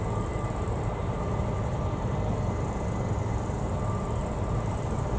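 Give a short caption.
Distant jet engines of a Boeing 767-300ER rolling out after landing: a steady low rumble with a faint, steady high whine. High above it, insects chirp in a fast, even pulse.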